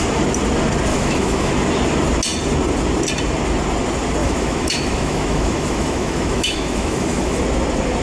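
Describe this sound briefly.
Hand wrench working bolts on a bare engine block: scattered sharp metallic clinks of steel tool on metal.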